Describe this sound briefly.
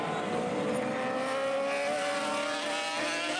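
Several classic superbike racing motorcycles passing one after another. Their engines rev up and back off as they brake into and accelerate out of tight corners, so the pitch keeps rising and falling.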